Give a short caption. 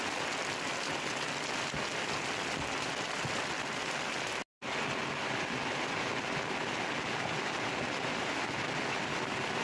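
Steady rain falling, an even hiss of rain on roofs and wet ground.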